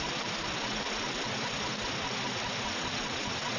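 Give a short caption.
Steady hiss of recording noise, with no other sound standing out.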